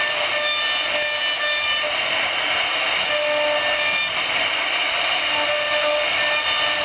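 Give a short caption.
CNC router spindle whining at a steady high pitch as its carving bit cuts relief into a wooden panel, over a steady rush of cutting noise.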